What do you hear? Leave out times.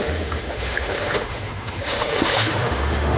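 Small waves washing up onto a sandy beach and running back.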